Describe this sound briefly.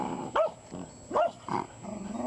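Dogs play-fighting.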